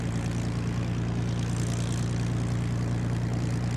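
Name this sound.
aircraft engine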